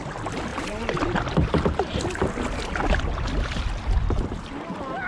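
Kayak paddles dipping and splashing in lake water in irregular strokes, with water washing along the hull and low wind rumble on the microphone.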